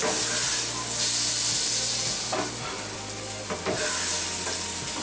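Chopped button mushrooms frying in foaming melted butter in a steel pan, with a steady sizzle.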